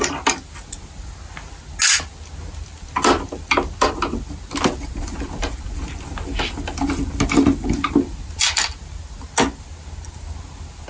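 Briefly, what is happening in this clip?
Irregular clicks and light knocks from a screwdriver, screws and the plastic housing and cover panels of an NEC M300X projector being taken apart by hand. About fifteen short clicks, spaced unevenly.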